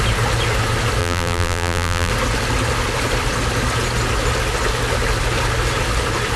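A small, shallow stream flowing and trickling over rocks, a faint steady water sound.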